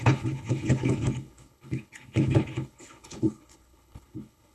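Paint pen being primed: its nib pumped against a surface, a quick run of clicking taps for about a second and a half, then a few scattered taps as the paint starts to come through.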